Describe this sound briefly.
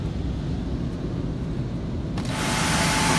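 Dryer blowers of a WashTec SoftCare 2 Pro rollover car wash, heard from inside the car. A low rumble runs first.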